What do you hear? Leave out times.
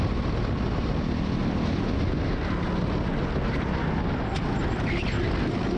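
Honda four-stroke engine of a racing kart running at speed.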